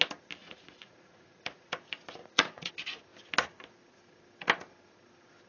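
Silicone-insulated wire being handled and flexed against a plastic cutting mat: a series of irregular sharp taps, clicks and scrapes as it rubs and knocks on the mat, the loudest about a third of half a second in.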